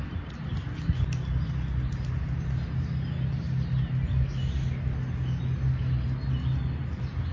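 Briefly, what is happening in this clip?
Outdoor ambience: birds chirping over a steady low hum, with a few soft knocks from handling.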